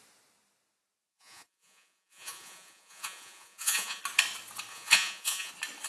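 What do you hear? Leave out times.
Sheet-metal parts of an old fan heater's frame clinking, tapping and scraping against each other and a screwdriver as they are handled and screwed together.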